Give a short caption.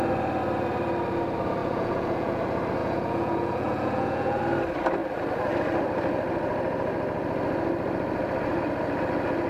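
Cruiser motorcycle engine running steadily at low road speed, heard up close from the bike.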